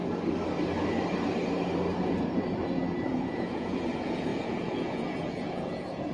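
Metrolink bilevel passenger coaches rolling past close by: a steady rumble of steel wheels on rail with a faint, steady high tone above it, easing off slightly near the end.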